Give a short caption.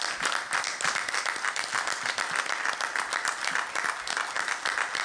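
A small group of people applauding.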